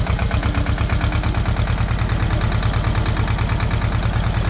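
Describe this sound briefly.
Same tractor's diesel engine running steadily with an even, rhythmic beat as the tractor drives slowly along.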